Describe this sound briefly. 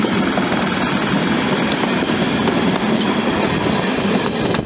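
Passing heritage passenger coaches, including blue Wagons-Lits cars, with a steady loud rumble of their wheels running over the rails.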